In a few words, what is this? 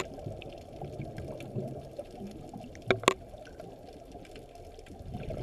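scuba bubbles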